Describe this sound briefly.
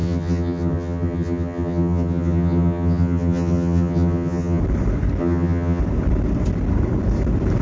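Steady road, wind and engine noise of a vehicle driving along a paved road at speed.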